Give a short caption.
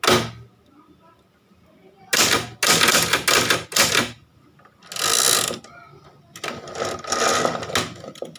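Keys of a Singer Companion 1000 manual typewriter clacking in quick runs of strokes with short pauses between them.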